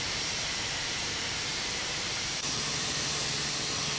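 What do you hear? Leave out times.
Handheld angle grinder running against a rusty steel tube frame, grinding the metal: a steady high whine over harsh grinding noise.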